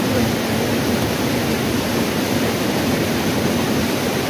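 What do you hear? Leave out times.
Steady, even rushing noise that holds at one level with no breaks.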